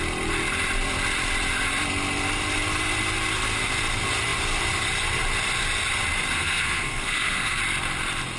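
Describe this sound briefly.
Dirt bike engine running under way, its pitch rising and falling again and again with the throttle and gear changes, picked up by a helmet-mounted camera.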